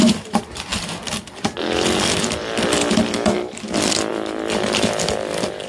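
Small hard plastic blocks clicking and clattering as they are handled and set down in a row on carpet, with irregular taps throughout and a sharp cluster right at the start. A steady pitched hum runs under the taps through the middle and latter part.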